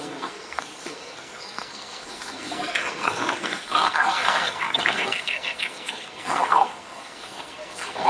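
Puppies play-fighting, giving short yips and whines from about three seconds in, with two louder cries near the end.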